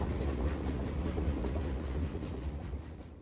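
Passenger train carriage running on the rails, heard from inside the car: a steady low rumble with faint clattering. It fades out near the end.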